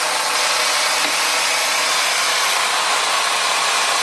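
Atlas 618 metal lathe running steadily: spindle headstock, gears and link belt driven by a small motor, giving a continuous mechanical whir. The lathe is being run in to settle the spindle bearing preload.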